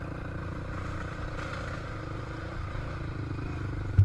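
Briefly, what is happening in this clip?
Dirt bike engine running as the bike rides a rough dirt trail, its note rising and falling with the throttle.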